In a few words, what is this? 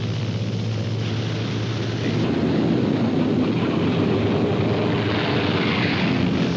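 aircraft engine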